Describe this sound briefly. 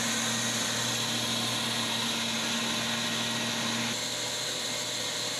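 Small flour mill grinding wheat, belt-driven by an old 20 HP diesel engine, with a steady loud whirr and grinding.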